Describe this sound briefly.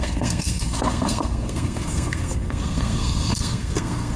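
Light clicks and knocks of plastic parts and cable being handled as a grinder pump's black plastic top housing is lowered into place.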